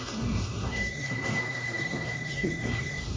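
A steady high-pitched tone, like a beep held on one note: it sounds for about the first half-second, stops, then comes back for over two seconds, over a faint low hum.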